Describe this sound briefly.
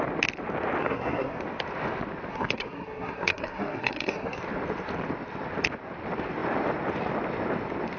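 Wind rushing over the microphone of a camera on a bicycle at racing speed, with scattered sharp clicks and knocks throughout.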